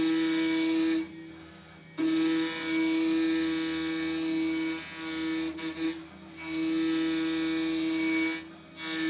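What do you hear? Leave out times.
TS-30 CNC router's spindle running with a steady whine while its cutter engraves an acrylic sheet on a half-millimetre-deep pass.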